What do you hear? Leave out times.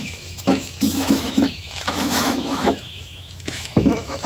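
Knocks and thumps of a person climbing into a canoe and shifting about in it.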